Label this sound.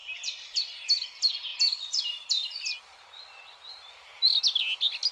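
bird bathing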